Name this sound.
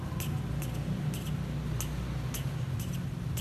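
ticking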